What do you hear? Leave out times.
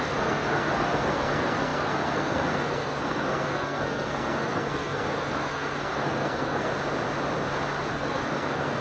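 Seawind seaplane in flight, its engine and propeller running steadily at an unchanging pitch, heard through a camera mounted on the plane.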